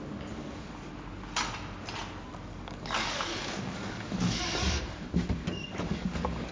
we return, lift
lift, 21/03/2009